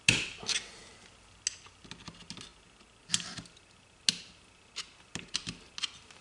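Light, irregular clicks and taps of small metal parts: the brush springs in a Mitsuba starter motor's brush holder being pushed down with a small screwdriver until they bottom out, seating the brushes against the armature.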